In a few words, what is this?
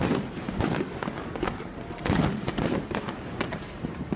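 fireworks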